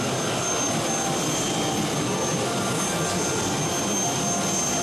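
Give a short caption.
Aluminium-profile CNC machining center with an HSD electrospindle running: a steady machine whir with a thin high whine through most of it.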